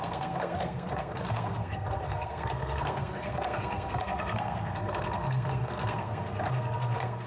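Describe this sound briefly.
Casino volcano attraction erupting, its flames and fire jets going off over the lagoon: a steady low rumble under dense, rapid crackling that runs on without a break.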